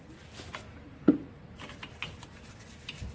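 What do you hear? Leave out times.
A brush scrubbing the oily rear drum-brake backing plate and axle end of a Kia Bongo III clean with cleaner. There are scattered light scrapes and drips, and a few sharp knocks.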